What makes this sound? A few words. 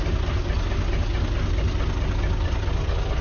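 tractor engine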